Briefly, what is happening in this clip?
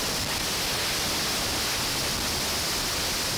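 Loud, steady rushing noise of wind and road on the microphone of a motorcycle running at highway speed. It is even and unbroken, with no clear engine note standing out.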